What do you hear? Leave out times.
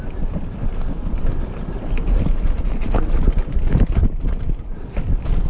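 Wind buffeting the microphone of a camera on a mountain biker riding fast down a dirt forest trail, with the bike knocking and rattling over roots and bumps.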